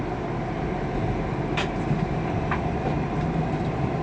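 Steady hum of a jet airliner's cabin air conditioning, with a few sharp clicks from inside the cabin, the loudest about one and a half seconds in.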